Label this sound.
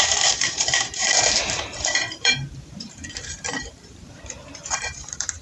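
knife cutting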